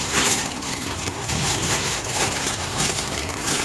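Clear plastic bag crinkling and rustling irregularly as hands squeeze and shape raw meatball dough inside it.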